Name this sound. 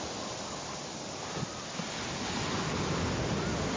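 ocean waves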